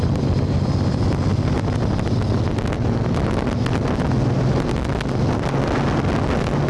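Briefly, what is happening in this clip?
Motorcycle engine running steadily at cruising speed, heard from on the bike under heavy wind noise on the microphone.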